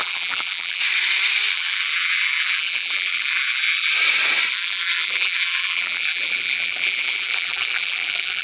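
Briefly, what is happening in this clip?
Zip line trolley pulleys running along the steel cable at speed: a loud steady whizz with a high whine, and lower tones that fall in pitch as the rider slows.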